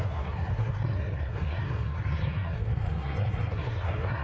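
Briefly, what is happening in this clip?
British Airways Airbus A320-family jet on its take-off roll, its jet engines at take-off power making a loud, steady deep rumble as it accelerates down the runway.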